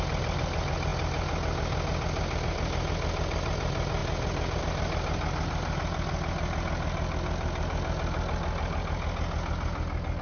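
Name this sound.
diesel engine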